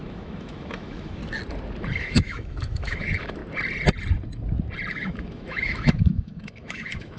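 Wind and water rumbling at the microphone, with a short high chirp repeating every half second to a second from about a second in and a few sharp knocks.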